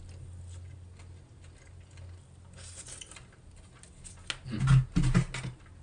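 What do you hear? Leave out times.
Close-miked chewing of a mouthful of loaded fries.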